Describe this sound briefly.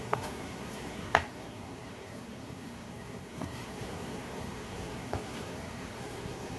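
A cleaver knocking on a cutting board as raw chicken breast is cut into cubes: about nine uneven knocks.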